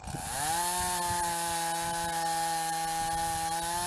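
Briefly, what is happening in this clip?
Gas chainsaw idling with a few short blips of the throttle.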